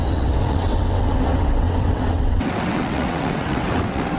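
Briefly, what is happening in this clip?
Go-karts running at speed, a steady engine drone with short high tyre squeals.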